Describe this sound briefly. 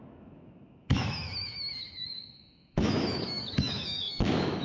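Fox Fireworks Sonic 5-inch whistling canister shells firing in quick succession. Each gives a falling whistle that ends in a loud break.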